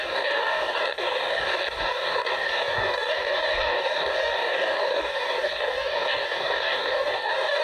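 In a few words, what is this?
radio scanner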